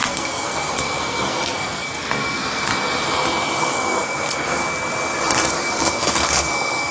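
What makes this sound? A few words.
vacuum cleaner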